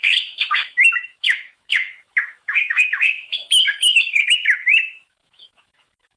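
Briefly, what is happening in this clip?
Cucak ijo (green leafbird) singing: long runs of quick, varied whistled and chattering phrases.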